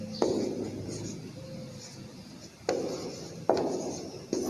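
Marker pen writing numbers on a whiteboard: four short strokes, each starting with a sharp tap of the tip on the board.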